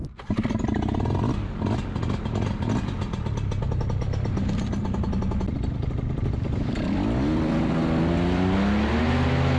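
Paramotor engine and propeller running at a low throttle, then revving up from about seven seconds in to a steady high throttle as the pilot starts the launch run.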